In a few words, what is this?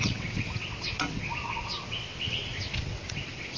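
bird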